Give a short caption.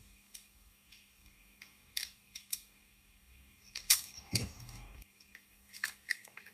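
Hands handling the plastic case and loose replacement screen of a Garmin Edge 1030 bike computer: faint scattered clicks and taps.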